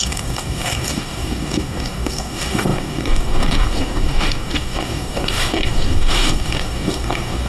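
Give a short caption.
A person chewing and biting food close to the microphone, with scattered small mouth clicks.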